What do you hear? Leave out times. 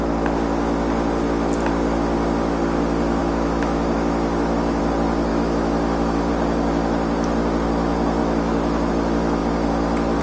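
Steady low electrical hum with a faint hiss underneath, the background noise of the recording setup, with a couple of very faint clicks.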